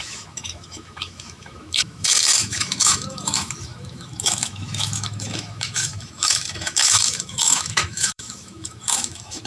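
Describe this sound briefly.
Fingers scraping and tapping on a stainless steel plate while mixing dal and rice by hand, with squishing of the wet food and a few sharp clinks against the metal, one of them briefly ringing. Soft chewing in between.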